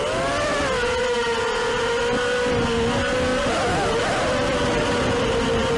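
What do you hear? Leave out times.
ZMR180 racing quadcopter's brushless motors and propellers whining in flight, picked up by the onboard camera.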